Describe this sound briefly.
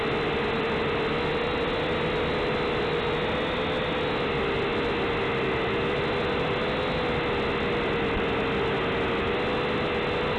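Syma X5C quadcopter's small electric motors and propellers buzzing steadily in flight, recorded by the drone's own onboard camera, so the buzz is loud and close. The pitch holds mostly steady and wavers slightly a few times.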